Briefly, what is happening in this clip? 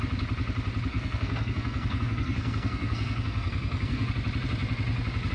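ATV engine running steadily while riding.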